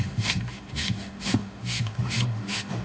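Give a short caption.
Zucchini being twisted through a handheld Veggetti spiralizer.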